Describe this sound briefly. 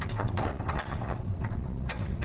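Metal clicking and clinking as hex bolts and flange nuts are fitted by hand at the air helper spring's top mounting bracket.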